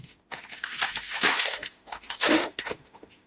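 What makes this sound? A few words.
card pack wrapper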